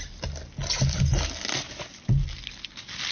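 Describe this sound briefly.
A sealed trading-card hobby box being unwrapped and opened by gloved hands: crinkling and tearing of wrapping, with scrapes and light taps on the cardboard. The sound is a run of irregular rustles and clicks.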